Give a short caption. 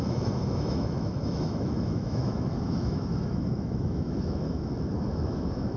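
An airplane flying over.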